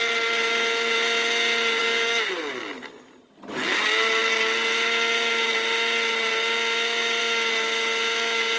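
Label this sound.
blender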